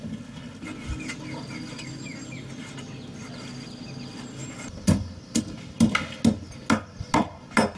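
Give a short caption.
Knife cutting pork and fat on a wooden chopping board.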